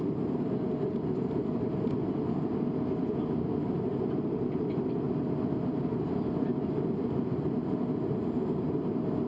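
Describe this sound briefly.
Steady cabin roar of an Airbus A220-300 in flight, heard inside the cabin by the wing: its Pratt & Whitney PW1500G geared turbofans and the rush of air past the fuselage. A faint humming tone comes and goes above the roar.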